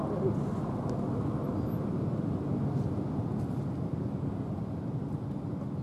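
Steady low rumbling noise outdoors, like wind buffeting the microphone.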